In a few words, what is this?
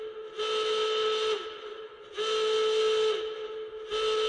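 alarm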